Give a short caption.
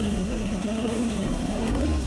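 Kawasaki jet ski engine catching and running loud and steady after a hard start.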